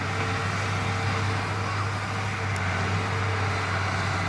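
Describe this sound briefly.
Heavy diesel engines of earthmoving machines running.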